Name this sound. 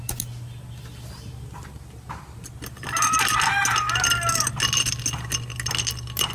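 ice in glass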